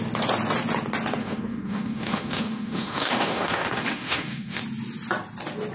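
Paper pages of a notebook being turned, a run of crisp rustles and flaps as the sheets are flipped over one after another.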